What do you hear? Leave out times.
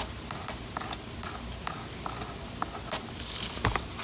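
A hand tool scraping and tapping against a small metal plate while a thin copper jumper wire is worked on it: irregular sharp clicks.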